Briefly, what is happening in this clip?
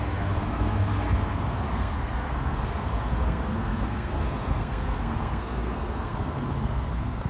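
Outdoor background: a steady low rumble, like wind on the microphone, under a thin, steady high insect drone.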